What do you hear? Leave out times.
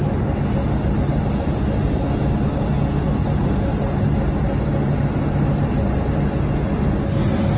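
Steady airport apron noise.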